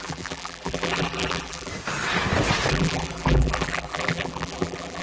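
A series of knocks, clicks and rustles inside a car, with one heavy thump a little under three and a half seconds in.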